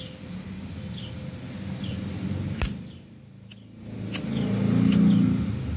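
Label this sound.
lighter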